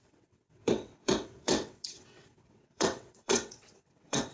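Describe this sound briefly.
Hatchet chopping into a silver birch blank held upright on a wooden chopping block.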